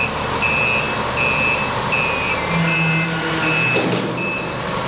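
Heavy-haul truck's reversing alarm beeping, a high beep about every three-quarters of a second, over the truck's engine running; the beeps stop a little before the end, with a short knock about four seconds in.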